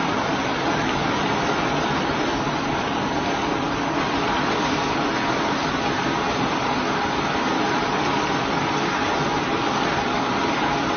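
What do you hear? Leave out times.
Chicken karahi gravy boiling and sizzling hard in a steel wok over high heat, a steady hiss.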